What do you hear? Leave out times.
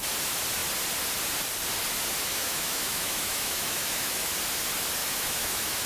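Steady loud hiss of FM static from an HDSDR software-defined radio's audio output, tuned through the FM broadcast band with no station coming through.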